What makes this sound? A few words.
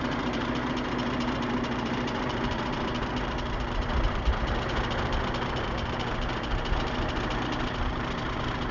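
truck engine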